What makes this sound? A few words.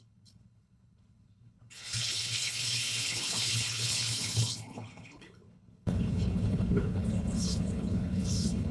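safety razor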